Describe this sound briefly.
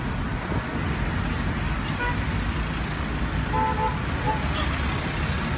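Busy city street traffic.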